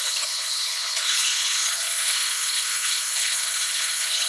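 Steady workshop hiss with a few steady tones, and light metallic clicks from a valve keeper-installer tool pressing retainers and keepers onto the valve springs of a diesel cylinder head, the sharpest about a second in.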